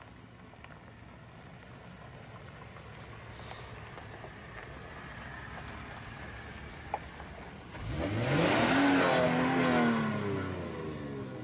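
Toyota Land Cruiser 70 series pickup's V6 engine, a faint low rumble at first, then revved once about seven and a half seconds in. The pitch climbs quickly and settles back down slowly over the next few seconds.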